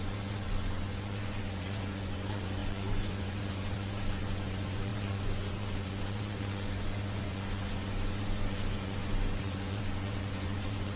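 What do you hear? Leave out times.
A steady low hum with a ladder of evenly spaced overtones and a faint hiss above it.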